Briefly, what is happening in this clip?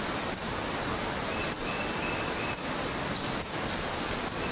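Woodland ambience.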